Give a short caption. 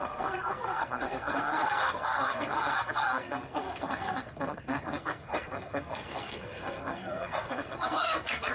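A flock of desi chickens clucking and calling without pause, many birds overlapping.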